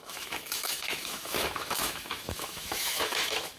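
Brown kraft-paper mailing bag being torn open by hand, the paper rustling and ripping in an irregular run of sharp crackles.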